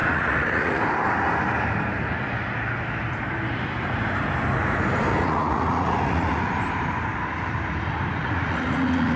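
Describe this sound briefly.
Airplane passing overhead.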